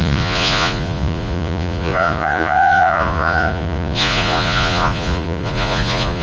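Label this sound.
rooster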